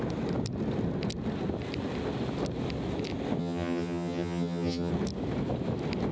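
Heavy wind rumble on the camera microphone, a steady rush with frequent sharp clicks and knocks.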